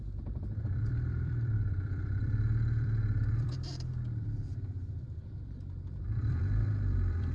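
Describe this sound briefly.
A car engine pulling under load, heard from inside the cabin, with four swells in revs and a few sharp knocks. The knocks are the lowered car's underside striking the ground as it is driven over a slope.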